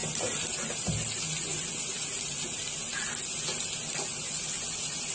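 Boiled potato stuffing frying in oil in a pan, a steady sizzling hiss, with a few faint knocks.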